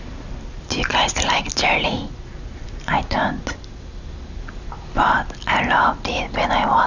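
A woman whispering close to the microphone, in three short phrases with pauses between them.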